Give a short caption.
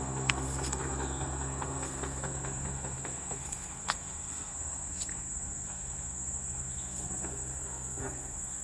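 Steady high-pitched insect drone, with short falling bird chirps scattered through.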